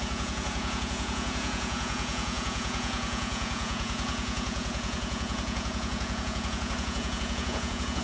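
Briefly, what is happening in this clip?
Small sawmill running steadily, its engine giving a constant low drone with a fast regular beat under a hiss, as a teak log is fed on the carriage.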